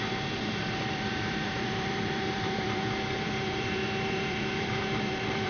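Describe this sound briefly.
Airliner's jet engines spooling up to takeoff thrust, heard inside the cabin.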